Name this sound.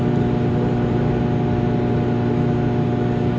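appliance hum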